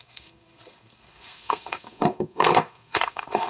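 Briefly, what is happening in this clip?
Handling noise close to the microphone.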